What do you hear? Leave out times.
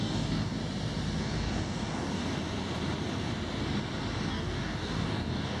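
Loud, steady in-cockpit drone of a SportCruiser light-sport aircraft's piston engine and propeller with wind noise, heard from the cabin on approach.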